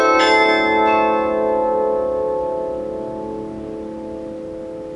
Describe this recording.
Église St-Christophe - Tourcoing, Carillon, Maître carillonneur : Mr Michel Goddefroy